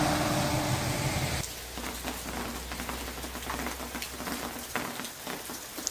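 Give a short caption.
Rain falling.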